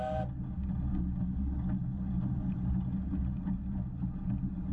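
A short blast on a steam locomotive's whistle, several steady tones over a hiss, that ends under half a second in. Then the steady rumble of the 15-inch-gauge steam locomotive 'Northern Rock' running along the line.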